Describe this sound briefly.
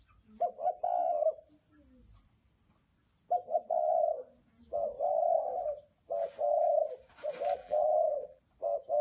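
Caged dove cooing.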